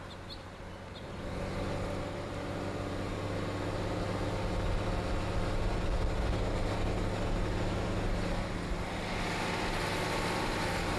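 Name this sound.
construction machine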